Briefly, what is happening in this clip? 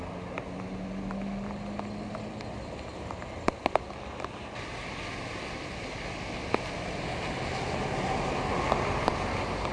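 Vehicle engines and traffic on wet, rain-soaked streets over a steady wash of rain.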